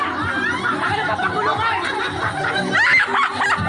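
Several people laughing together, their laughs and voices overlapping, with one louder rising cry about three seconds in.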